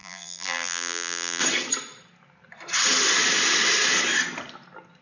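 Two-handle lever faucet turned on and off twice, water running into the sink basin for about two seconds each time, with a short pause between.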